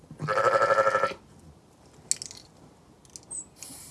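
A Zwartbles sheep bleating once, a single call lasting about a second, followed by a faint click.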